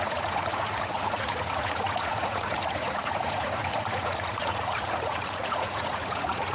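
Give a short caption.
Shallow stream water running and trickling over sand and stones, a steady rushing.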